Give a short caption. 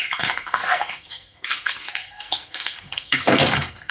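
Stiff plastic packaging of a military ration pack being cut open with a small knife and pulled apart by hand, with irregular crinkling and scraping.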